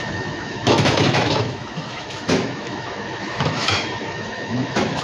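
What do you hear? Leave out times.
A knife cutting through the crisp, flaky crust of a baked Bosnian börek on a plastic cutting board, in irregular crunching, scraping bursts.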